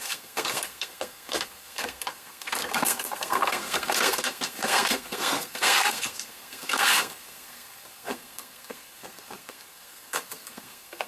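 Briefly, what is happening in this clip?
Thin clear plastic blister packaging being handled.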